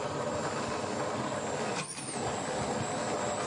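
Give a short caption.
Handheld immersion blender running steadily with a high motor whine, pureeing sun-dried tomatoes in oil in a jar into a sauce.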